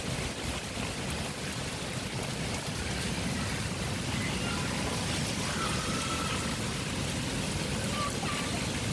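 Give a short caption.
Heavy rain pouring down steadily, an even rushing hiss of water.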